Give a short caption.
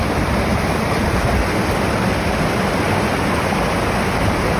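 River rapids rushing and splashing over rocks: a steady, even rush of white water.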